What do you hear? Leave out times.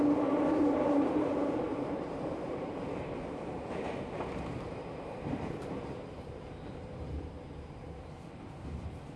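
Tokyo Metro 10000 series subway car running, heard from inside the car.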